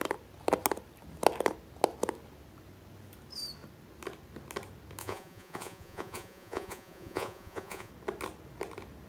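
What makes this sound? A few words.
scissors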